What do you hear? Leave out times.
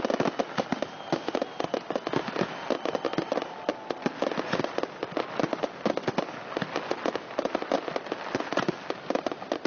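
Fireworks display.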